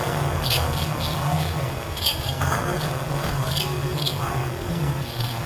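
Small birds chirping in short, high calls, repeated irregularly over a steady low hum.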